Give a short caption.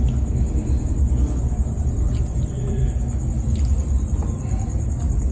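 Steady high-pitched insect trill, finely pulsed and unbroken, over a continuous low rumble, with a few faint clicks.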